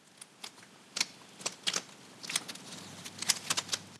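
Blue masking tape being peeled off a painted hull, giving a run of small, irregular crackles and ticks.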